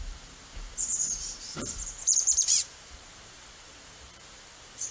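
Chestnut-backed chickadee calling twice. Each call is a thin, high held note followed by a quick run of falling notes, the first about a second in and the second near the end.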